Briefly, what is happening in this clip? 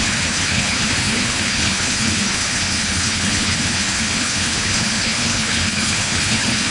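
Roller-die wire drawing machine running steadily: a constant low machine hum from the capstan drums and drive, under a steady hiss of coolant spraying and splashing over the drums as the wire is drawn.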